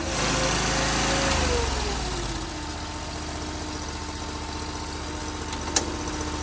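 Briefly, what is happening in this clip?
Small engine of a stand-on mini tracked skid steer running at high revs, with sharp metal knocks and clanks from the machine and its bucket.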